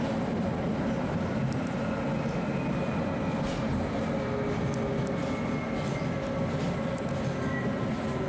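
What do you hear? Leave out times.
London Underground Jubilee line 1996 Tube Stock train running, heard from inside the carriage: a steady rumble of wheels on rail with scattered clicks over the rail joints.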